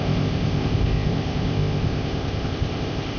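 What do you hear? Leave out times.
Mercedes-Benz Citaro C2 LE city bus's diesel engine and Voith automatic gearbox running as the bus drives, heard from inside the passenger cabin. The drone steps up and down in pitch several times.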